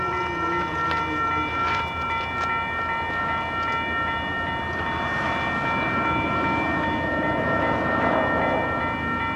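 Grade-crossing warning bell ringing steadily while a freight train's rumble grows louder as it approaches, swelling in the second half.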